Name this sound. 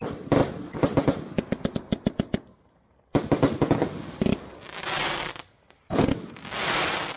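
firework cake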